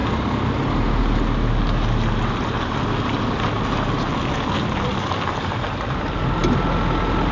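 Scania coach bus's diesel engine running at low speed as the bus pulls in and comes to a stop, a steady low rumble.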